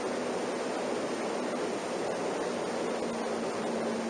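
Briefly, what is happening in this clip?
Honda NC700 motorcycle cruising at expressway speed: loud, steady wind rush over the microphone with a steady low hum from its parallel-twin engine underneath.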